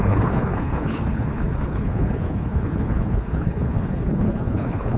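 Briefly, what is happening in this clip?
Wind rushing over the microphone of a moving motorcycle, with the bike's engine and road noise running low underneath.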